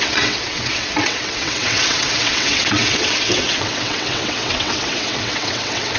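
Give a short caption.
Onions and tuna sizzling in oil in a nonstick frying pan, a steady hiss.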